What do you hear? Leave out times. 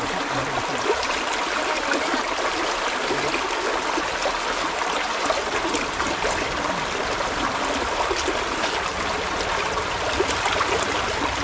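Shallow mountain stream running over rocks, a steady, even wash of water.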